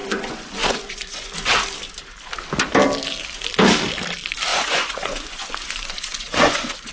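Shovel scraping and chopping into a heap of wet cement-and-sand mix, about six short strokes, while water from a garden hose pours onto the pile.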